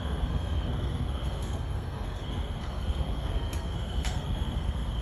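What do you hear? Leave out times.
Night thunderstorm ambience: a steady low rumble under a continuous high, wavering chorus, with scattered faint sharp ticks.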